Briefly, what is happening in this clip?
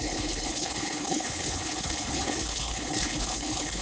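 Stick welding arc from a 1/8 in 6010 electrode at 85 amps, burning steadily while running the root pass on a pipe joint. It makes a continuous harsh crackling hiss.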